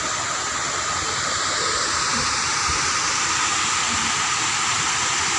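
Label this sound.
water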